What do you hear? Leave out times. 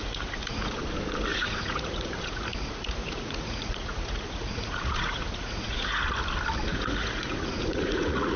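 Muffled underwater water noise around a camera held below the surface while snorkeling.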